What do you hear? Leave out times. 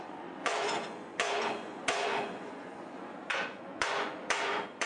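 Hammer blows on a red-hot steel flat bar clamped to a steel bench, bending the heated bar.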